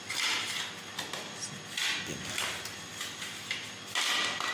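Knocks and clatter from hands at the exposed plastic cooling fan of an electric water pump motor, as the fan and shaft are turned to check that the bearing is not seized. The loudest knock, with a short ring, comes about four seconds in.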